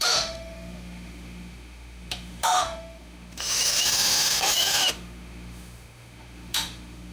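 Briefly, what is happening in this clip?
A hammer striking a center punch on the lathe's metal stand.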